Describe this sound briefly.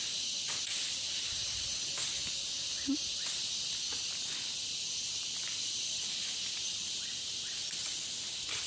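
Steady high-pitched insect chorus droning without a break.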